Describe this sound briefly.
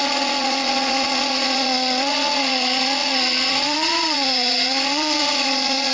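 A 3-inch FPV quadcopter's small brushless motors (1104 size) and props whining.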